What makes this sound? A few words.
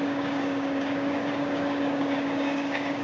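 farm machinery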